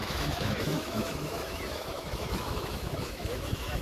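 Wind on the microphone and small waves washing on a pebble shore, with far-off voices of people in the water.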